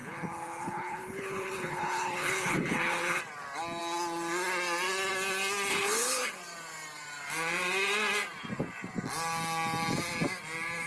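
FTX Punisher RC buggy's small nitro engine, running on a newly fitted carburettor, revving up and down as the buggy is driven. Its pitch rises and falls with the throttle, dropping back to a lower, quieter note a few times.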